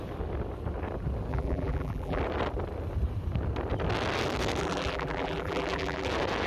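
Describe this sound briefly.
Road and wind noise from a moving vehicle: a low rumble with wind buffeting the microphone.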